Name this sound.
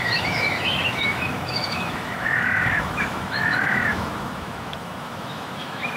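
crow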